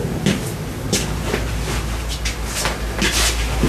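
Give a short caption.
Handling noise from white cotton-gloved hands turning a beaded bracelet: soft rustling with scattered light clicks.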